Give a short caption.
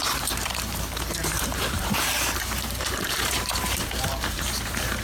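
A litter of puppies suckling from their mother: many small wet smacks and clicks, scattered irregularly.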